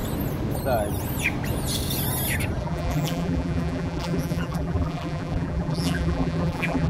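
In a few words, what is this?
animal calls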